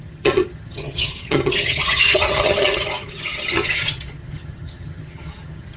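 Milk pouring into a plastic blender jug: a faint splashing that lasts about three seconds, with a light knock just before it.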